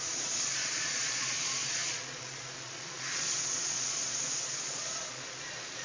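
Two hissing blasts, each about two seconds long and starting and stopping abruptly, over the steady hum of a Weinig Conturex CNC woodworking machining centre. The blasts sound like compressed air blowing off the spindle or tooling between operations.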